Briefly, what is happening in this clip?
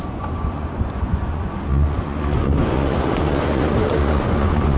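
Downtown street traffic.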